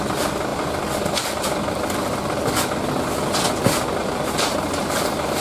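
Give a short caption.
Dump truck's diesel engine idling steadily, with the scrape and chop of shovels working into packed wet sand on its bed.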